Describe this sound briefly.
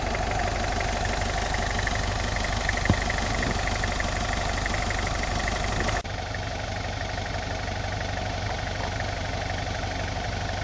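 Hyundai Galloper V6's engine running steadily at low revs in deep snow, with abrupt shifts in level at a few points.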